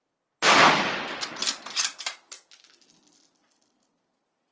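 One rifle shot from a Savage 110 Storm in 6.5 Creedmoor, a sudden loud crack under half a second in that rings off the range shed as it dies away. A few shorter sharp cracks follow over the next second and a half.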